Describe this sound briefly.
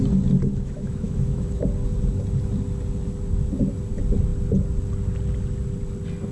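Bow-mounted electric trolling motor on a bass boat humming steadily.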